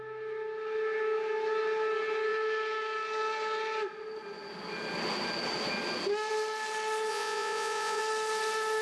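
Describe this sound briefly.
Steam locomotive whistle blowing long steady blasts.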